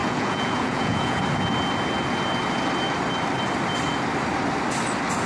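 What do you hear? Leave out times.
Scania K410EB6 coach's diesel engine running at low speed as it manoeuvres.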